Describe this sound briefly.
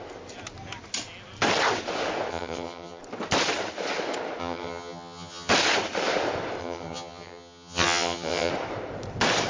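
Gunfire.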